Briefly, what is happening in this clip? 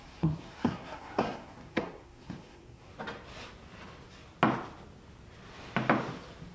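Hammer striking a wooden block to drive glued-on new feet home onto old bench legs.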